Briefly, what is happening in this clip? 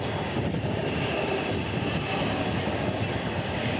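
Ivolga electric multiple-unit train approaching and running close past, its wheels rolling loudly on the rails with high squeals that slide down in pitch.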